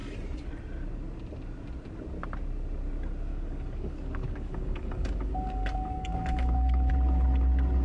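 GMC pickup truck heard from inside the cab: a steady low engine and road rumble that grows louder about six and a half seconds in, with a thin steady whine joining shortly before.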